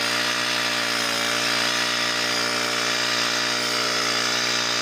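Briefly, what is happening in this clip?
Brush cutter's small engine running steadily at high speed.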